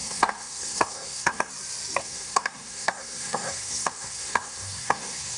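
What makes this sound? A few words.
frying pan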